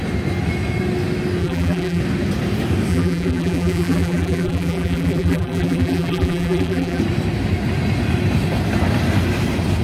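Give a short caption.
Freight cars (covered hoppers, a flatcar and tank cars) rolling past: steel wheels clacking over the rail joints in a steady loud rumble, with faint wheel squeal coming and going.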